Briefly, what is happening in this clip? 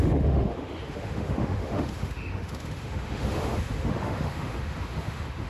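Low, steady road and engine rumble of a car being driven, heard inside the cabin.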